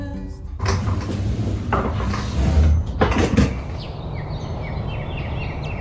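Household handling noises: a few sharp knocks and clatter, the loudest about three and a half seconds in, like a cupboard door or objects being put down. These are followed by a series of short, high, rising chirps.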